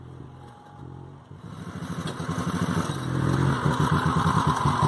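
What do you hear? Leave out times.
Two-wheel walking tractor's engine running.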